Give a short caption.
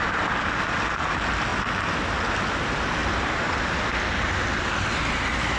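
Steady hiss of city street ambience on wet streets, even throughout, with a few faint ticks.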